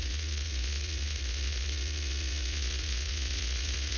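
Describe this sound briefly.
Steady electrical hiss over a strong low mains hum: recording noise, with no clear sound event of its own.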